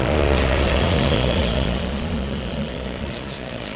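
A steady low motor hum that fades out about three seconds in.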